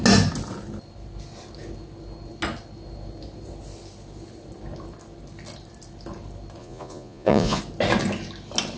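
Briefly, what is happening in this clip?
Metal ladle stirring lamb trotters in broth in an open pressure cooker: repeated clinks and scrapes of the ladle on the pot, with liquid sloshing and dripping.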